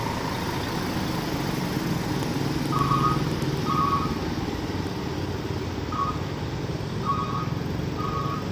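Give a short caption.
Agra Mas Mercedes-Benz coach running and pulling away on a wet road, its engine a steady low rumble under tyre hiss.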